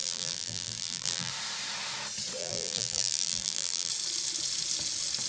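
A steady, loud rushing hiss, with a single sharp knock near the end.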